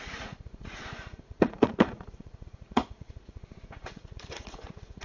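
A hand brushing wood chips across a wooden board in two sweeps, then three sharp knocks in quick succession and a fourth about a second later, followed by lighter clicks and rustling.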